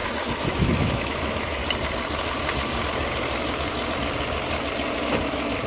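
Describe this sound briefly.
Long 350 tractor engine running steadily under load while its PTO-driven rotary tiller churns garden soil, with a fast mechanical rattle.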